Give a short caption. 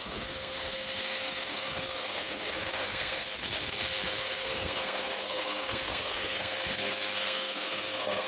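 Kärcher pressure washer blasting a high-pressure water jet against a concrete wall: a steady hiss from the jet over a constant hum.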